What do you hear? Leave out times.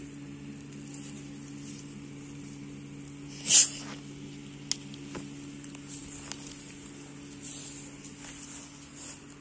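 A steady low hum at a fixed pitch, with scattered short sharp clicks.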